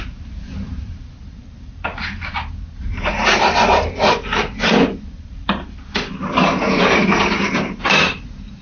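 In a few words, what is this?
scriber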